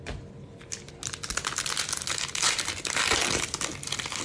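Foil wrapper of a 2022 Bowman baseball card pack being torn and peeled open, a dense crinkling that starts about a second in and is loudest around the three-second mark.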